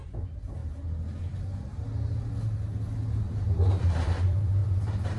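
Thomas Saf-T-Liner C2 school bus heard from the back seat: the engine's low drone grows louder as the bus accelerates, with a brief burst of noise about three and a half seconds in.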